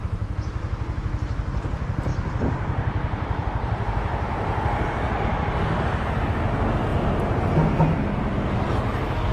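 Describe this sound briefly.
Motor scooter riding along a road with a steady low rumble.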